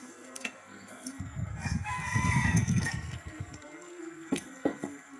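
A rooster crowing once, a drawn-out call of a second or so over a low rumble. Two sharp knocks follow near the end.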